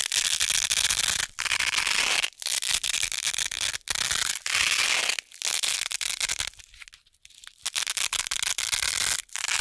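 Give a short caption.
Two rolls of hook-and-loop (Velcro) tape, hook side against loop side, pressed together and pulled apart, giving crisp, crunchy ripping crackles in long runs with a few short breaks.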